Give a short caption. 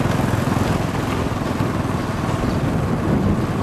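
Motorbike running at a steady road speed while ridden, with wind rumbling over the microphone.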